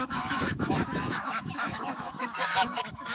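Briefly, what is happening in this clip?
A large flock of domestic ducks and geese feeding, a continuous overlapping din of quacking and honking.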